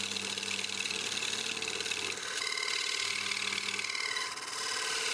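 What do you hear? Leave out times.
Wood lathe spinning a poplar hollow form while a narrow turning tool cuts in to part it from its glue block: a continuous, loud scraping cut over the lathe's hum. The cut stops briefly several times as the tool comes off the wood.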